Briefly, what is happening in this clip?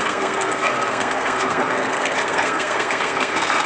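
Areca nut cracking machine running steadily, with the rattle of nuts being fed through and cracked.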